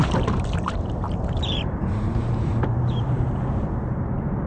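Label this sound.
splash and wind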